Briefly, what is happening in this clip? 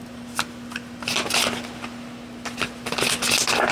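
A deck of tarot cards being shuffled by hand.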